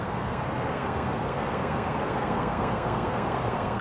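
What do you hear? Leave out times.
Rapier and dagger blades clashing.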